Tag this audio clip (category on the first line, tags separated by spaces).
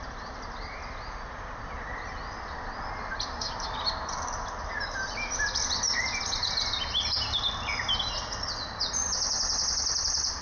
Soundscapes > Nature
phenological-recording natural-soundscape nature field-recording raspberry-pi meadow soundscape alice-holt-forest